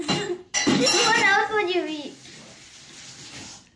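A child's voice in a loud, wordless outburst. It starts sharply about a second in and wavers up and down in pitch for over a second, then trails off into a breathy hiss.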